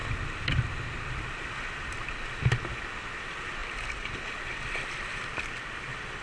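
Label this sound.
river rapids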